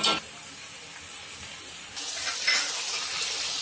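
A spatula clinks and scrapes against a metal kadai with a short ringing clatter at the start. About two seconds in, a steady sizzling hiss starts suddenly as tomato purée and turmeric fry in hot oil while being stirred, with a couple of scrapes of the spatula in it.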